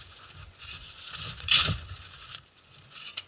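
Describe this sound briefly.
Irregular crunching and scraping in snow from snowshoes tramping and a plastic snow shovel digging.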